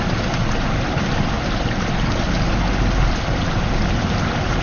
Povilai, Lithuania, the flow
Water running from one pond to other
Šilutės rajono savivaldybė, Klaipėdos apskritis, Lietuva